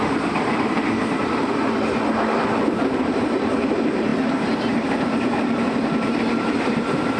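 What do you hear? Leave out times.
Steady running noise inside the carriage of an electric commuter train (KRL) travelling at speed, with a faint high whine that comes and goes.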